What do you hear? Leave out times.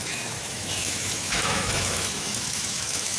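Meat sizzling on a charcoal grill: a steady hiss with scattered crackles and pops.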